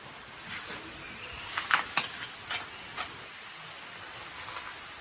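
Steady high insect chirring, typical of crickets, over an even hiss, with a few light clicks and knocks about two to three seconds in.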